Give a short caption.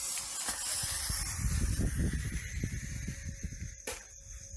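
A lit firework fuse hissing and spitting.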